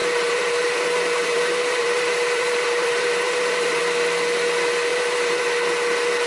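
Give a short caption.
A small electric motor running steadily: a constant hum with a whine and hiss that never changes.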